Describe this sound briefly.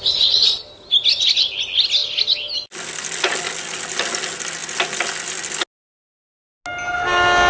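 A string of separate sound clips.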